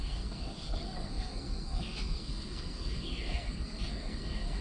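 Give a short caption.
Outdoor bird ambience.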